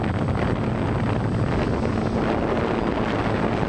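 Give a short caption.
DJI Phantom quadcopter's motors and propellers, heard from the camera on board, a steady drone with a low hum and wind noise on the microphone.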